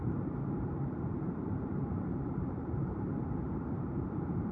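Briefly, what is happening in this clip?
Steady, unchanging cabin roar of a Boeing 737-9 MAX in flight: noise from its CFM LEAP-1B turbofan engines and rushing airflow, mostly a low rumble.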